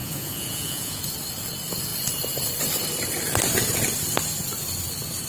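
Pot of water heating toward the boil, hissing steadily, with two sharp clicks about three and a half and four and a half seconds in.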